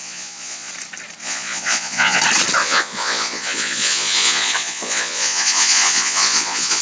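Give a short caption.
Two dogs, an Australian Kelpie mix and an Australian Cattle Dog mix, playing rough together. Their dog noises come mixed with uneven bursts of scuffling.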